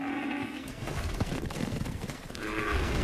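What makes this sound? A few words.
bison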